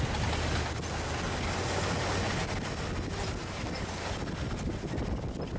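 An off-road SUV driving slowly over a rocky dirt road, heard at an open side window. The engine drones low and steady under a continuous crunch and clatter of tyres on loose gravel and stones, with wind buffeting the microphone.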